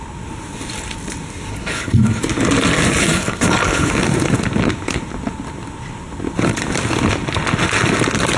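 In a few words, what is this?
plastic bag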